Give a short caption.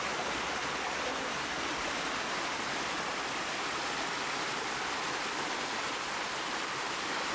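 Shallow stream running over stones, a steady rushing of water.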